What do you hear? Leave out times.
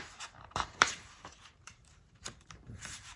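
Paper pages of a picture book rustling as a page is turned by hand: a handful of short, soft scrapes and flicks.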